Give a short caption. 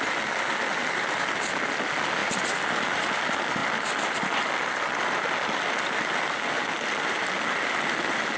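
Steady rush of floodwater flowing across a road, mixed with rain.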